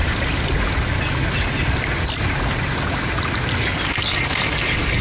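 Steady high-pitched drone of insects in the marsh vegetation, over a low rumble, with a few faint ticks near the end.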